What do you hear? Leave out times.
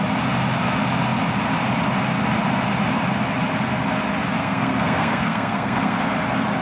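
New Holland CSX7070 combine harvester running steadily under load while cutting wheat: a continuous engine drone mixed with the hum of the working machine.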